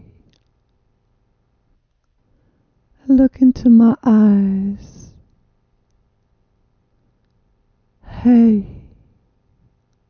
Speech > Conversation / Crowd
Heey, lookin' to my eyes
english, talk, meditation, speak, female, voice, vocal